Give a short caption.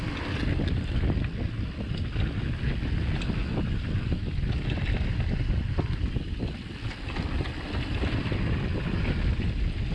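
Mountain bike riding down a dirt enduro trail: heavy wind noise on the microphone over the constant rumble of tyres on dirt, with a steady crackle of small clicks and rattles from the bike.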